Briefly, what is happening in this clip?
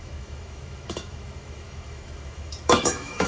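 Coffee poured from a stainless steel kettle into a glass mug over a low steady hum.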